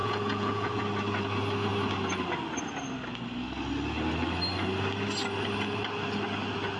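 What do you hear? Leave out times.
Caterpillar D6R XL crawler bulldozer's diesel engine running hard as the dozer pushes earth and roots.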